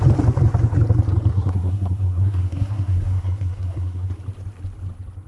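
Low, steady rumble of an idling boat engine, fading out gradually to silence.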